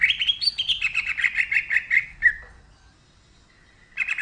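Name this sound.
leafbird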